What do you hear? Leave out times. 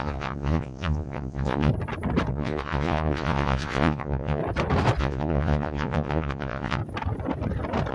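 Wind buffeting the microphone in irregular gusts on the open deck of a catamaran ferry under way, over a steady low rumble from the ferry's running.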